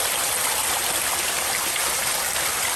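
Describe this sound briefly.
Small mountain stream pouring and splashing over mossy rocks in a steady rush of water.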